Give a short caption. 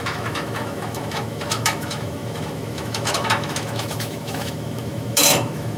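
Hand-held air tool cutting out the steel center support of a Chevy C10's radiator support, its pitch sliding up and down as it bites into the metal.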